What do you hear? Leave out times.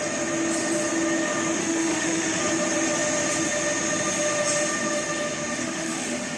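Electric locomotive-hauled passenger train rolling slowly past along a platform, echoing under the concrete roof of an underground station.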